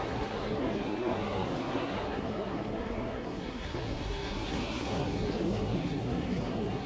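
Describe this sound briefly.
Ocean surf breaking and washing up onto a sandy beach, with wind buffeting the microphone; a steady rushing that swells and eases with the waves.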